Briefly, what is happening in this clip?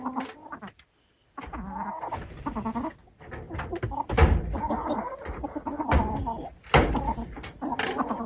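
Silkie chickens clucking with short, low calls, one after another. A few sharp thumps cut in.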